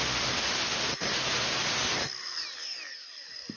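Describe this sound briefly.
Milwaukee M18 FUEL 6-inch brushless cordless angle grinder grinding a broken steel stub off a rusty post.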